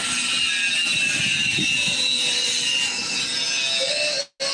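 Angle grinder grinding steel: a steady, high-pitched grinding hiss that breaks off for a moment near the end.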